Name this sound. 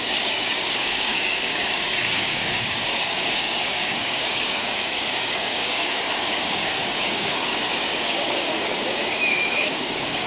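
jet engine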